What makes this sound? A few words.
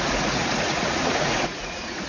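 ambience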